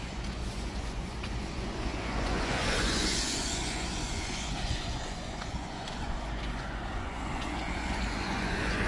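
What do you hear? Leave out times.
Road traffic.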